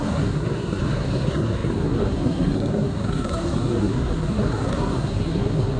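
Motorcycle engine running at low speed in slow, dense traffic, mixed with the steady engine noise of many small motorbikes and scooters around it.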